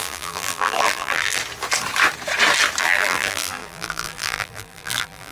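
Blue nitrile gloves being pulled on and handled: rubbery crinkling and rustling for about four seconds, then quieter with a few scattered light clicks.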